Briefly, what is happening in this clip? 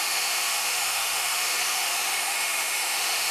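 Handheld hair dryer blowing steadily, a rush of air with a faint high whine, held against a phone's glass back to heat and soften the glue under the back cover.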